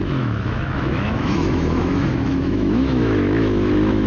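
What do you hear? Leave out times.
KTM 450 SX-F's single-cylinder four-stroke engine heard from on the bike, revving up and dropping back over and over as it accelerates, shifts and slows around a motocross track.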